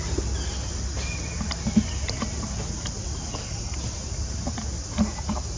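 Steady high-pitched drone of insects in the forest, with faint scattered ticks and rustles in dry leaves, and a faint falling whistle near the end.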